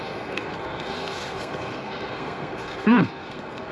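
Steady outdoor background hum, then about three seconds in a man's short, loud "hmm" falling in pitch, as he tastes a bite of pizza.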